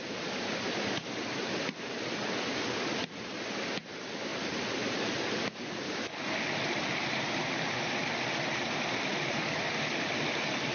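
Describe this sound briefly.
Shallow rocky river rushing steadily over stones.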